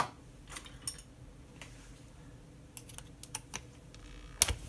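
Scattered light plastic clicks and taps from hands handling the RC crawler's front axle and steering. A quick run of clicks comes about three seconds in, and one sharper, louder click comes near the end.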